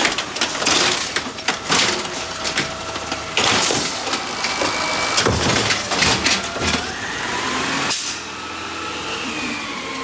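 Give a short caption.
Automated side-loader garbage truck collecting curbside carts: the diesel engine runs and revs while the hydraulic lift arm whines, with repeated bangs and knocks as carts are lifted, dumped and set back down.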